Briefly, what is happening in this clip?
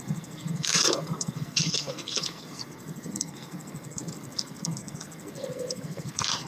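Scattered soft clicks and taps at irregular intervals, some with a short hiss, over a faint steady background hum.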